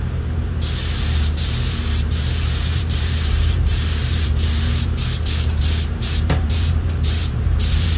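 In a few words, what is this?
spray gun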